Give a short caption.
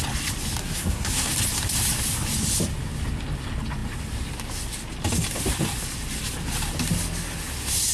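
Rain on a car's roof and windshield, heard from inside the cabin, over a steady low rumble.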